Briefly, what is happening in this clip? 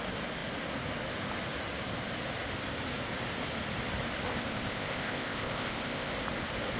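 Waterfall, Giessbach Falls.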